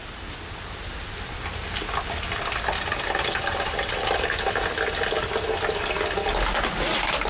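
A small stream trickling and splashing steadily, gradually getting louder, with a brief hiss about six and a half seconds in.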